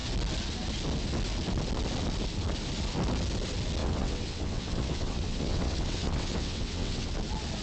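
Wind buffeting the microphone: a loud, steady rushing noise, heaviest in the low end.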